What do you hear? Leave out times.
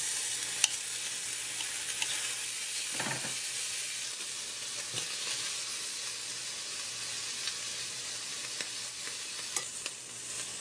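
Kitchen preparation sounds.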